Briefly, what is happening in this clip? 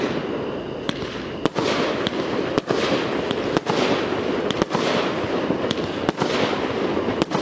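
Aerial fireworks going off in rapid succession.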